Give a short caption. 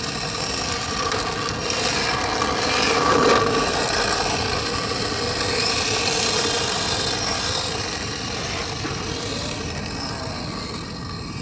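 D-Like LP-86 RC drift car sliding on asphalt: a rasping scrub of its hard drift tyres with the electric drivetrain's whine.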